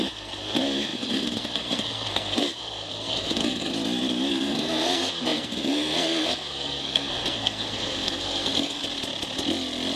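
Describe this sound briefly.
Enduro motorcycle engine revving hard and easing off over and over as the bike is ridden fast along a rough trail, with repeated knocks from the bumpy ground.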